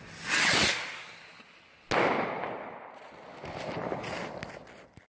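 Fireworks set off on snowy ground: a loud hissing burst about half a second in, then a sudden sharp bang that dies away, followed by fainter crackling.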